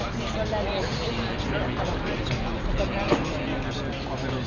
berlin, hallesches tor
weekend crowd waiting for the train at station hallesches tor, station ambience, car filled with people